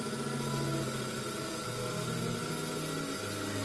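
Proxxon PD 250/e mini lathe running steadily while its tool faces the end of an aluminium round bar, a constant machine whine over a steady hiss.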